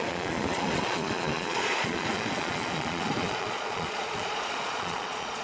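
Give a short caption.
SNCF BB 67400-class diesel locomotive BB 67590 growing louder as it passes.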